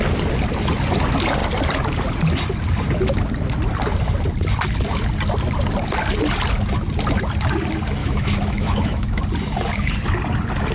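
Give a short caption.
Steady low rumble of wind and lake water at a rocky shore, with scattered light clicks and ticks.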